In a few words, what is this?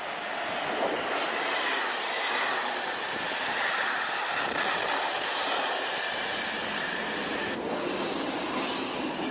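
train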